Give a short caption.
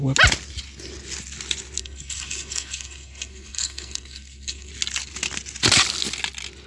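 Crackling, crinkling rustle of a string snare, feathers and dry ground litter being handled.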